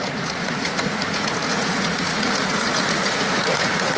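Model freight train running past on the layout's track: a steady running noise with frequent sharp clicks of the wheels over the rail joints.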